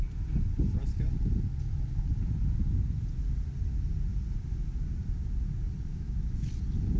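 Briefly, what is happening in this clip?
Outdoor ambience: a steady low rumble.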